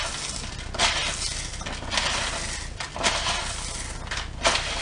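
Chicken pieces pressed and tossed by hand in dry crumb coating in a plastic tub: several crunchy rustles at irregular intervals, with the crumbs crackling against the tub.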